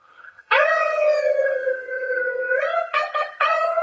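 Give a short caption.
A puppy howling.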